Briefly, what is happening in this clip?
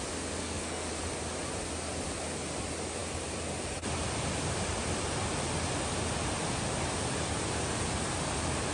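Mountain waterfall cascading over rocks: a steady, even rush of falling water.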